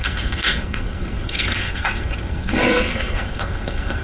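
A single sharp click about half a second in, then soft rustling of sheets and duvet as a person sits up in bed.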